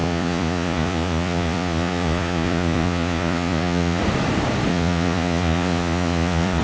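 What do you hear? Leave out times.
Ocean surf breaking on a sandy beach.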